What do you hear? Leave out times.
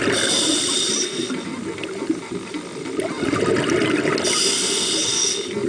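A scuba diver breathing through a regulator underwater.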